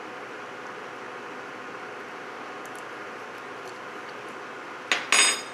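Steady hum and hiss of an induction burner running under a simmering pot of chili, with a short, sharp noise about four and a half seconds in as a spoon is taken to taste it.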